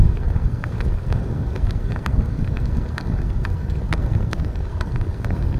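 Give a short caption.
Wind noise on the microphone of a riding bicycle, a steady low rumble.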